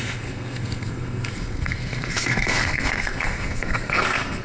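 Handling noise of camera gear and a plastic cooler box: one sharp click a little under two seconds in, then a run of clicks, clatters and rustling as things are moved about.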